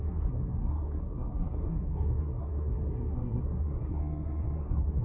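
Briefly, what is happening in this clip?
Steady engine and road noise inside a moving car's cabin.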